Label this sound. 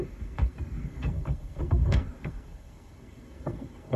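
card slab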